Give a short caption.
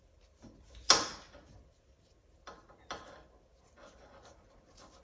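Climbing rope and hitch cord rubbing and rustling as they are handled by hand to tie a McGovern friction hitch.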